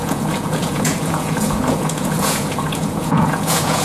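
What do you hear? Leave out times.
A saucepan of water boiling steadily.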